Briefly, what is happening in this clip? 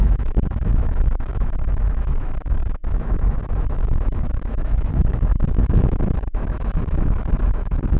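Steady low rumble of engine and tyre noise inside a moving vehicle's cabin.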